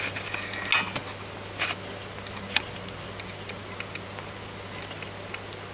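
Sugar glider lapping milk from the tip of a feeding syringe: faint, irregular small tongue clicks. One sharp, loud click comes about a second in and a smaller one near three seconds.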